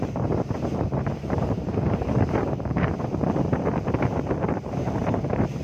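Wind buffeting the phone's microphone on the deck of a boat underway, a rough, gusty rush over the boat's running noise.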